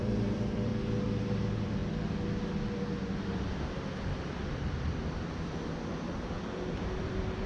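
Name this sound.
vehicle engine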